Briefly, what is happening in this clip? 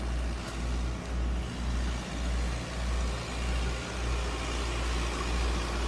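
Heavy diesel machinery running steadily.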